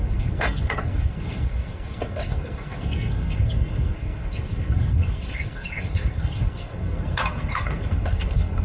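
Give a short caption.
Outdoor ambience: a steady low rumble with scattered bird chirps and a few sharp clicks or knocks.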